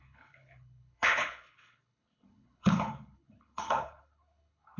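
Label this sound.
thermos flask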